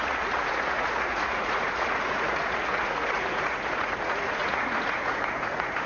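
Audience applauding steadily, a dense patter of many hands clapping that eases off slightly near the end.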